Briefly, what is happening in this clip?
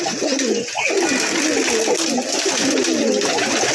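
A flock of domestic pigeons cooing together, many wavering coos overlapping, while they peck grain from a wooden feeding tray with a steady patter of quick ticks.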